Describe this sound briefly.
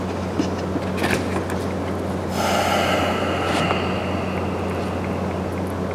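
Small clicks and handling noises of phone-repair parts being picked up and fiddled with on a workbench.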